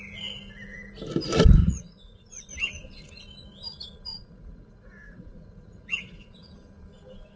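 Short, high bird chirps and peeps picked up inside a wooden nest box, with one loud bump and rustle about one and a half seconds in.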